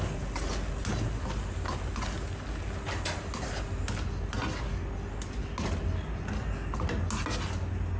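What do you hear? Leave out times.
Spatula and metal ladle stirring a saucy shrimp stir-fry in a wok, scraping and knocking against the pan in irregular clicks, over a steady low hum.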